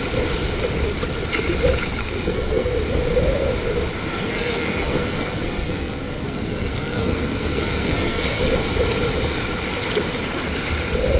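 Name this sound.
waves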